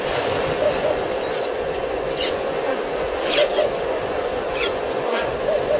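Bush ambience: a bird repeats a soft two-note hoot every second or two, with short high chirps from other birds over a steady insect drone.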